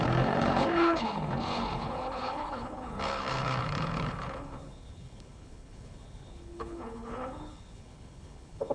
Mladinska, Maribor, Slovenia - late night creaky lullaby for cricket/16
cricket outside, exercising creaking with wooden doors inside